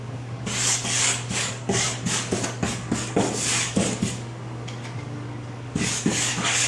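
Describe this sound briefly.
Stiff, short-bristle brush scrubbing back and forth over UART sanded pastel paper.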